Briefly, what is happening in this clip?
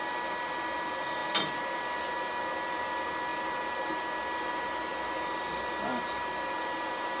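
Steady whirring hum of an electric fan-type blower.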